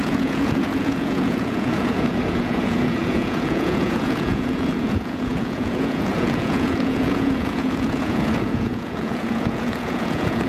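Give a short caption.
M62 and TE109 diesel locomotives hauling a passenger train away under power, their engines droning steadily while the coaches rumble past on the rails.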